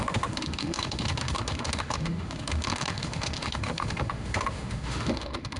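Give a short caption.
Typing on a computer keyboard with round white keycaps.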